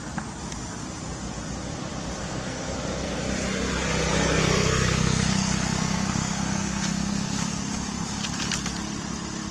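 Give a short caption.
Road traffic: steady engine and tyre noise.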